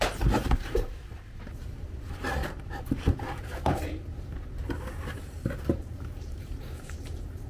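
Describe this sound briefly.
Cardboard pieces being handled.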